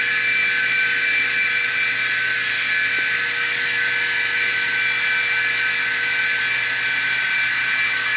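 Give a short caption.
N scale model diesel freight train running steadily: a constant hum with a high steady whine from the locomotives' ESU sound decoders and motors, along with the cars rolling on the track.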